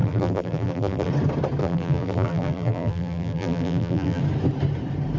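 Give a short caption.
Amusement-park ride in motion: a steady mechanical hum with continual rattling and clacking from the ride car.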